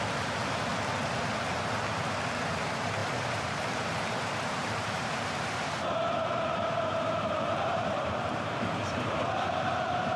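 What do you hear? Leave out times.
Football stadium crowd sound.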